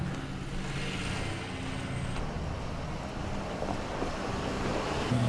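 Vehicle engine running steadily at low speed, its low hum growing stronger near the end.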